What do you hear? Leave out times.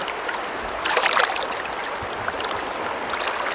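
Steady flow of a shallow river.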